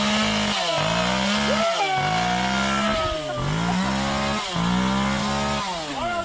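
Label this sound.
chainsaw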